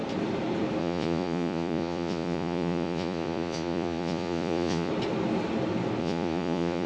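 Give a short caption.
Tram running on its rails, heard from on board: a steady rumble and hum from the motors and wheels, with scattered light clicks.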